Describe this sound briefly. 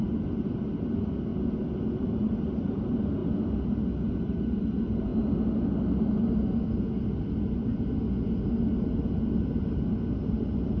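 Boeing 737-700 cabin noise while taxiing, heard from a seat over the wing: a steady low rumble from its CFM56-7B engines. A faint high whine rises slightly and holds.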